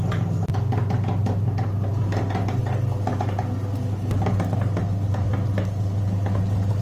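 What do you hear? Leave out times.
Motor-driven meat grinder running with a steady hum, crushing and extruding a crumbly pale material through its cutting plate.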